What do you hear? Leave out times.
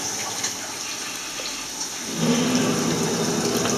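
Semiconductor wet bench running: water flowing in its process and rinse tanks over a steady machine hum.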